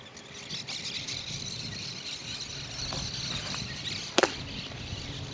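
A single sharp, loud crack of a baseball impact about three-quarters of the way through, with a short ring after it, over a steady high-pitched hum outdoors.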